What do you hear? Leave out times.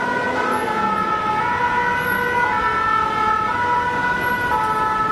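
Two-tone 'pin-pon' siren of Paris Fire Brigade emergency vehicles, alternating steadily between a higher and a lower note.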